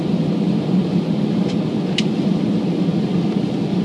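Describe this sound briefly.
Steady low cabin rumble inside a jet airliner taxiing after landing: the engines at idle and the wheels rolling on the taxiway, with a few faint ticks.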